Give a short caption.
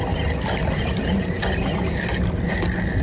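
River water lapping and rushing close by, with scattered small clicks and knocks from handling the fishing rod and reel.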